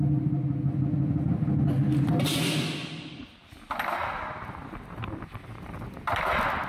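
Traditional southern lion dance percussion. A fast, loud roll on the large lion drum stops about two seconds in, followed by three widely spaced cymbal crashes, each ringing out.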